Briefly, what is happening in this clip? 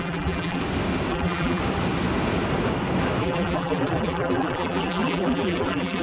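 A freight train of tank wagons hauled by a DB class 265 Voith Gravita diesel-hydraulic locomotive passing close by. The locomotive comes first.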